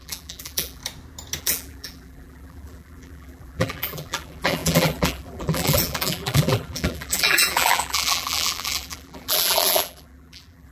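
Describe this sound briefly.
Brass rifle cases and bullets clinking against the metal parts of a Dillon RL550B progressive reloading press as .223 rounds are loaded, with clicks and clanks from the press. The sound comes in three runs of rapid clinking, with a few sharper ringing hits, separated by short pauses.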